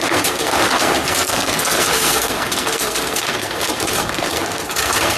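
Wood pellets pouring from a plastic bag into a pellet stove's hopper: a continuous rattling hiss of many small clicks, with the plastic bag crinkling.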